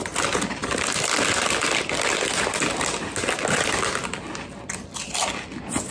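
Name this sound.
snack bag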